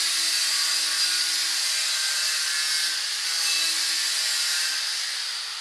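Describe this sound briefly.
Angle grinder with an abrasive disc grinding steel, running steadily with a high whine.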